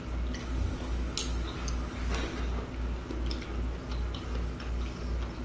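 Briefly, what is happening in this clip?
Close chewing of a soft, juicy piece of Sprite-soaked melon.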